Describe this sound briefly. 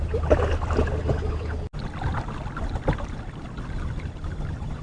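Kayak paddle strokes.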